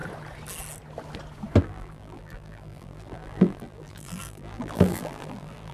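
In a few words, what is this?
hull slap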